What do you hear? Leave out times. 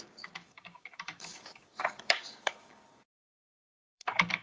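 Typing on a computer keyboard, heard faintly through a video-call microphone: quick runs of key clicks broken by two short pauses.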